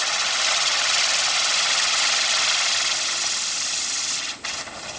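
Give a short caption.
Ground-level firework fountain burning.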